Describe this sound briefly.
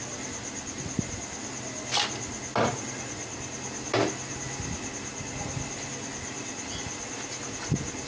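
A loudspeaker with a heavy magnet being swept over the glass screen of a CRT television, tapping and knocking against the glass in a few sharp clicks.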